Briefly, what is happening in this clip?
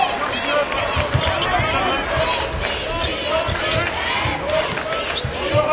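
Basketball being dribbled on a hardwood arena court, with repeated bounces, sneakers squeaking as players cut, and a steady crowd murmur in the big arena behind.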